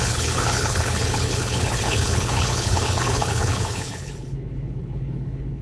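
Water running from a tap, shut off suddenly about two-thirds of the way through, leaving a low steady hum.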